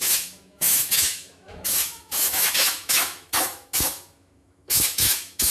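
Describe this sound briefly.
Handheld compressed-air blow gun firing many short, sharp blasts of air in quick succession, blowing dirt out of an embroidery machine.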